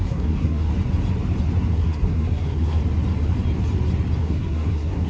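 Steady engine and road rumble heard from inside a moving vehicle: a deep, even drone with noise above it.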